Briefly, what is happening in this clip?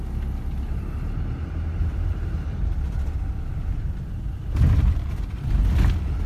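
Car driving along a winding road, heard from inside the cabin: a steady low rumble of engine and tyres.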